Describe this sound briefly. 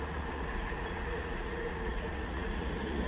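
City buses and road traffic at a busy roadside bus stop: bus engines running close by, swelling louder as buses move off or pass, over a steady traffic noise.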